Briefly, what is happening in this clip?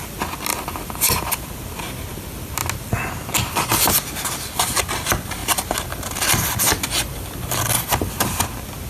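Paper pages of a picture book being handled and turned.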